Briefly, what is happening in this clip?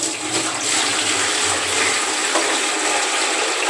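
Dirty water gushing out of a SunSun HW-403A canister filter's housing as it is tipped over a sink, emptying the sludgy water left after the inside was wiped out by hand.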